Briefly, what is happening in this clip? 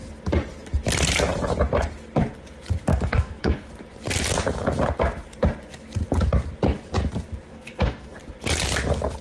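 A deck of tarot cards being shuffled by hand: a quick, uneven run of card taps and slaps.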